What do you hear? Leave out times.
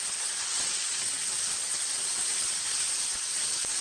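Diced onion, carrot and pickled cucumbers frying in olive oil in a frying pan, sizzling with a steady hiss.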